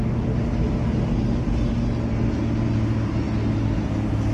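2008 ADL Enviro 300 bus with a ZF Ecomat automatic gearbox, its engine and drivetrain running steadily under way, heard from inside the passenger saloon: a loud, even drone.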